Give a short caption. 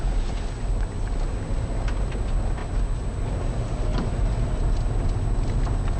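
Steady low rumble of a moving car heard from inside the cabin, with a few faint ticks.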